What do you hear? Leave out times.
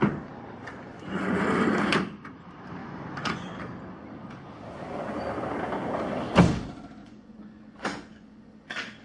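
Sliding balcony door rolling in its track.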